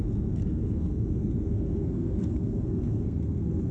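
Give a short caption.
Steady low-pitched noise of a Boeing 737 airliner in flight, heard inside the passenger cabin: jet engine and rushing air blending into one even drone.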